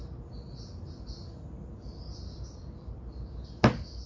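Two sharp clicks about half a second apart near the end, from handling a small plastic bottle and gel tube. Repeated high chirping runs in the background over a low steady hum.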